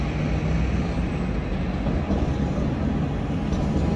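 A double-unit Alstom Citadis tram passing close by, a steady rumble of its running gear on the rails with street traffic noise.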